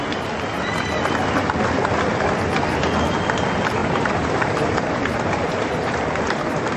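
A large street crowd applauding: a steady ripple of polite clapping with crowd murmur underneath.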